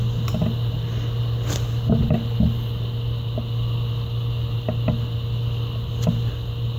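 Hands squeezing a soft foam bread-slice squishy toy: quiet handling noise with scattered small clicks and knocks, the loudest a little under two and a half seconds in, over a steady low hum.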